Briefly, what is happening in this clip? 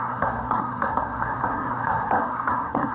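Footsteps of several people walking slowly.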